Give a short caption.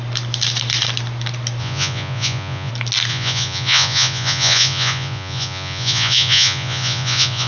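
Foil wrapper of a Pokémon Crimson Invasion booster pack being torn open and crinkled as the cards are pulled out, in irregular crackling bursts.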